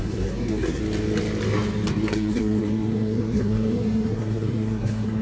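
Steady low mechanical hum, even in pitch and level throughout, with a few faint footstep taps on pavement.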